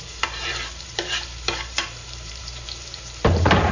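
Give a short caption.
Chopped onion, green chilli and spring onion sizzling in hot oil in an aluminium pot, with a metal spatula stirring and scraping against the pot's sides and bottom.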